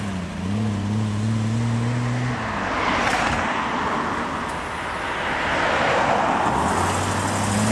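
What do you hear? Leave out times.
Classic cars driving away one after another, each engine note rising and gliding as the car pulls off and passes, with road and tyre noise between them.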